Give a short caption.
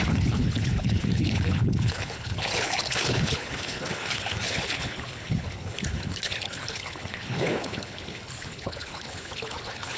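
Shallow seawater splashing and lapping irregularly as a person wades and a small dog paddles, with low gusts of wind buffeting the microphone now and then.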